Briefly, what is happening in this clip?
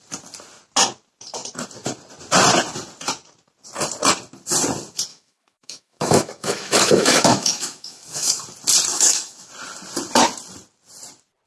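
Utility knife slitting packing tape on a corrugated cardboard box.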